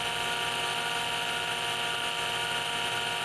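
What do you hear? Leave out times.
Small electric vacuum pump running steadily: a constant hum of several fixed tones with a hiss over it.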